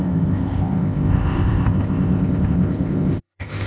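Pickup truck engine and road noise heard from inside the cab while driving slowly, a steady low hum. It cuts off abruptly just before the end, giving way to outdoor noise.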